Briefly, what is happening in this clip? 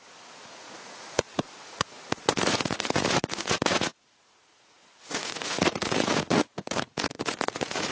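Handling noise on a handheld camera's microphone: scattered sharp clicks.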